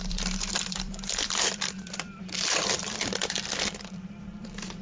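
Foil trading-card pack wrapper crinkling and tearing as it is handled and opened, in irregular crackles that are loudest about one and a half and nearly three seconds in.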